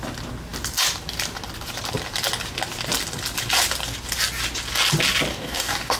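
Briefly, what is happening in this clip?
Pokémon trading cards being handled and flipped one by one in the hand: irregular crisp rustling and flicking of card stock.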